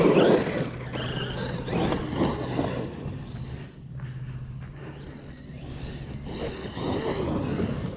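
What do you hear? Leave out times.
Traxxas Maxx V2 RC monster truck with a Castle 1520 1650kv brushless motor on 6S, driven in throttle bursts through grass. The motor whine rises and falls with each burst, over a steady low hum.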